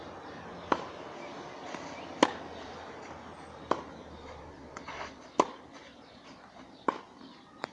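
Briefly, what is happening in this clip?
Tennis rally on a clay court.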